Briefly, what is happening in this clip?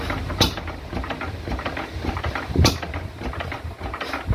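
Vintage Lister 3 hp side-valve, hit-and-miss governed stationary engine running warm at its governed speed. It makes a fast, steady mechanical clatter.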